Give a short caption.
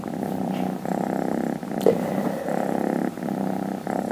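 A ginger kitten purring close to the microphone.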